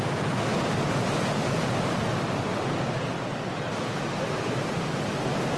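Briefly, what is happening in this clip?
Ocean waves breaking heavily on a reef, a continuous surf wash with wind on the microphone.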